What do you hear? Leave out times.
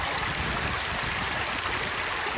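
Shallow rocky stream flowing and babbling over and around stones, a steady, continuous rush of water.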